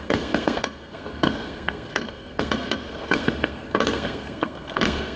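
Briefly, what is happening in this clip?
Fireworks and firecrackers going off.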